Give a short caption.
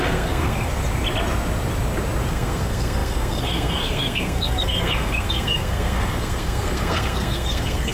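Outdoor ambience: a steady low rumble with scattered high bird chirps, in several short clusters.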